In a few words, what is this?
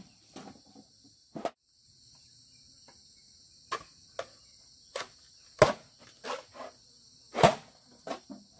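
tool strikes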